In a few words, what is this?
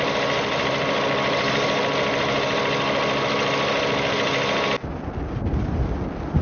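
motor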